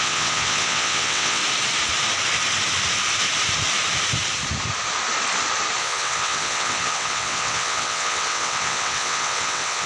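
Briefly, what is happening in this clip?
Heavy rain pouring down steadily.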